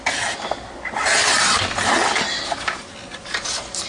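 Fiskars sliding paper trimmer cutting through cardstock: the blade carriage scrapes along its rail for about a second, with a few light clicks and taps of the trimmer and paper around it.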